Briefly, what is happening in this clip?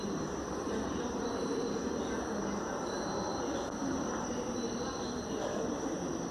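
Night insects, cricket-like, chirping.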